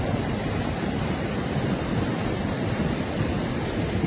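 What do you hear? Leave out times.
Torrent of muddy floodwater rushing down a street, a loud, steady rush of water.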